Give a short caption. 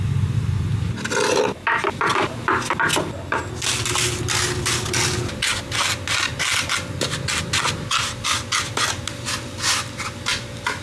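A spatula scraping and scooping crumbs in a ceramic-coated pot.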